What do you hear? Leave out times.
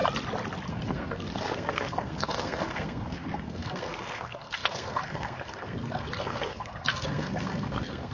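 Kayak paddling: water splashing and dripping from the paddle strokes, with wind noise on the microphone.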